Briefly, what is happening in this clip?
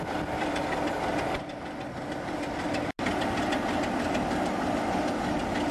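Class 47 diesel locomotive's Sulzer twelve-cylinder engine running steadily.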